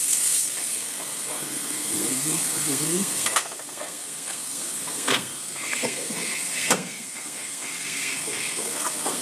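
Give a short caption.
Scattered metal knocks and clanks from hand tools working on a Toyota Avanza's lower control arm.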